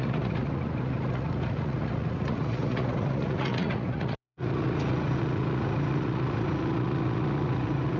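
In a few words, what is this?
backhoe engine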